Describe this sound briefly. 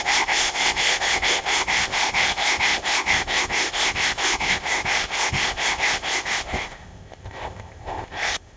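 Hand sanding body filler with sandpaper, in quick, even back-and-forth rubbing strokes. The filler is dry enough to sand but still a little tacky.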